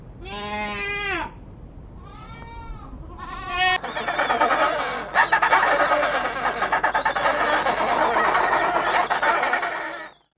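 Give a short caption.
Goats bleating.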